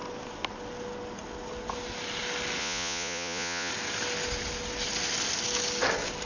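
Skis hissing and scraping over packed snow as a skier turns down the slope toward the camera, swelling from about two seconds in and easing off near the end. A faint steady hum runs underneath.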